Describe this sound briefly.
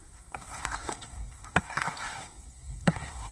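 A spoon folding whipped egg whites into cake batter in a stainless steel bowl: scattered clinks and taps of the spoon against the bowl, with soft wet scraping of the batter in between.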